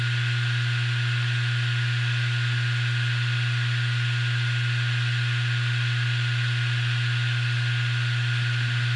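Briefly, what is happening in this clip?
Hitachi Deskstar 7K2000 2 TB 7200 rpm hard drive running, with a strong, steady low hum and a steady high whine; this drive is noted for vibration problems.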